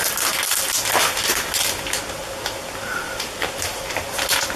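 Plastic vacuum-bag film crinkling and crackling as hands work it at the sealed end of a bagged composite tube, dense for the first two seconds, then only scattered soft ticks.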